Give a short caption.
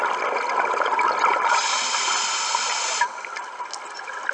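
Scuba diver breathing through a regulator underwater.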